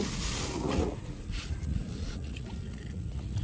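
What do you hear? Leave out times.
Steady low rumble of wind on the microphone.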